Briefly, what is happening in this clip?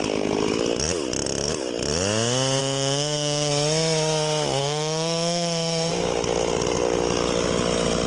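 Two-stroke chainsaw cutting into a tree trunk.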